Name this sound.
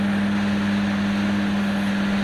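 car engine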